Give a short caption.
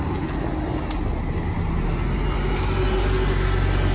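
Acura sedan's engine running as the car rolls slowly up onto the driveway, a steady low hum that grows a little louder as it comes close.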